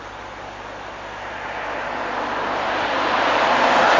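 A car passing on the road: its road noise swells over a few seconds to a peak near the end, with a brief click just before the end.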